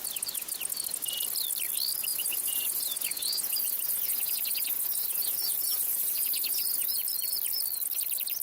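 A bush-cricket stridulating: a faint, very high-pitched, continuous buzz made of rapid ticks, with many short chirping notes lower in pitch running through it.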